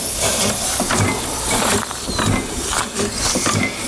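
Small vertical steam engine (4-inch bore, 6-inch stroke) running on compressed air rather than steam, its exhaust puffing and hissing in a steady rhythm.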